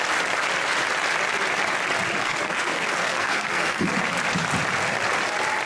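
A large theatre audience applauding steadily, with a voice briefly rising above the clapping about three and a half seconds in.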